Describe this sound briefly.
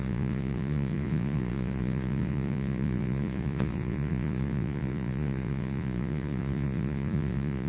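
Steady deep rumble and hiss of a jet airliner in flight, the engine and airflow noise heard from inside the passenger cabin.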